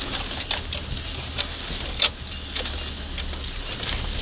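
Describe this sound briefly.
Fire-service four-wheel-drive vehicle driving slowly over a rough dirt trail: the cab rattles and knocks over the bumps, many short clicks.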